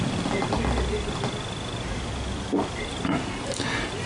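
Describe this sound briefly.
A man sipping and swallowing beer from a glass: mostly near silence, broken by about half a dozen faint, short mouth and throat sounds spread through.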